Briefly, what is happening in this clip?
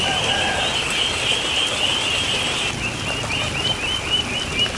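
A large flock of young ducks peeping nonstop in a dense chorus of high chirps, with water splashing as they dabble in the shallows.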